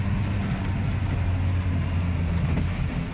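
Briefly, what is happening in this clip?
Jeep Wrangler's engine running steadily as it drives over a rough dirt track, its pitch rising and falling several times with the revs. Light rattles and knocks from the bumpy ride come through over the engine.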